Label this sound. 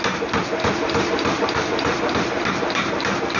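power hammer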